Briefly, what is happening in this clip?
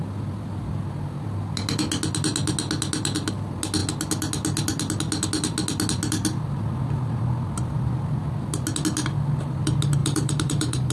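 Metal palette knife spreading and mixing thick acrylic paint, the tacky paint giving bursts of rapid sticky clicking with each stroke, broken by short pauses between strokes.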